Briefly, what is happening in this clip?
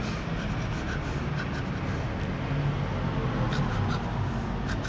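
Two kittens eating rice up close: clusters of small, quick clicks from chewing and licking come and go over a steady low drone.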